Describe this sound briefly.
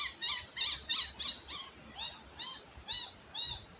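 A bird calling.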